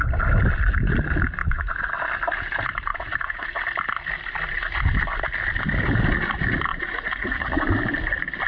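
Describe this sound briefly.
Underwater sound of a swimming pool picked up by a submerged action camera: muffled, steady water noise with a high hum, with low gurgles and thumps from swimmers moving and bubbles rising.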